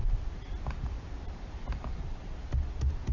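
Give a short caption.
Computer keyboard keystrokes as a username and password are typed.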